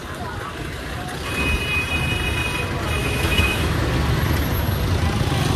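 Passenger jeepney's diesel engine running close by, its low rumble swelling from about a second in, amid street traffic noise. A high, steady pitched tone sounds twice over the first half.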